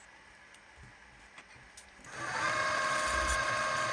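A few faint knocks, then about two seconds in a milling machine's spindle motor starts up and runs steadily with a whine of several fixed pitches, a drill bit turning in its chuck.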